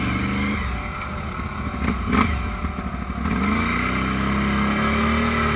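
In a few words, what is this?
ATV engine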